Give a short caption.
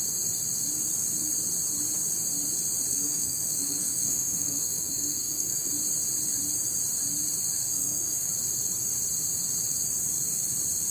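Chorus of forest insects: a steady, high-pitched shrilling.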